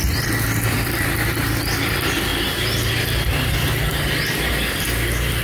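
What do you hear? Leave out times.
Outdoor garden ambience: scattered short high chirps over a steady low rumble.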